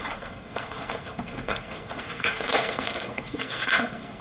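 Hands handling a plastic UV phone-sanitizer case: a series of light clicks and taps with some rustling, the sharpest click near the end.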